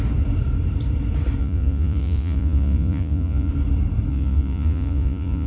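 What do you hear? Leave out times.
Regional train running along the track, heard from inside the carriage.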